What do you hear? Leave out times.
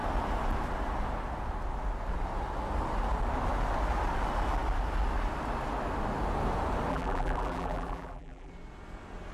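Audi S7 Sportback's twin-turbo V8 on the move.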